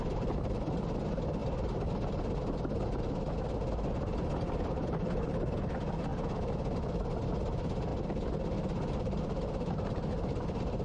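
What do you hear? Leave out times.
Steady running rumble of a 15-inch gauge steam train moving along the track.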